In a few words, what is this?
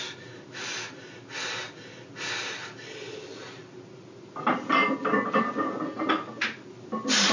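breathing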